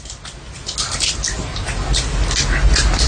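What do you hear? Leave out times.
Pomeranian gnawing and crunching a duck-wrapped cartilage bone chew: a run of crackly clicks and crunches.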